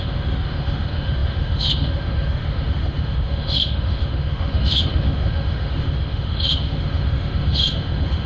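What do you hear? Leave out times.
Steady low rumble from a stopped Amtrak long-distance passenger train standing at the platform with its diesel locomotives idling.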